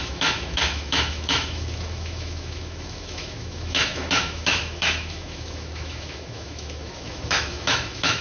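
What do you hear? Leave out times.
Hammer striking a flat steel chisel driven into the stator slots of a burnt-out three-phase motor, cutting out the old copper winding.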